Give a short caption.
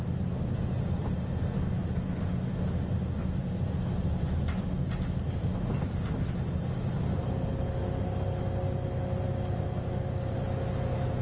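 Cabin noise inside a moving Volvo B7R 8700 city bus: steady diesel engine drone and road rumble.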